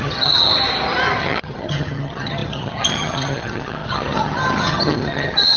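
Referee's whistle blown in two short, high blasts, one about half a second in and one near the end, marking the end of a rally and the signal to serve, over spectators chattering in a reverberant gym.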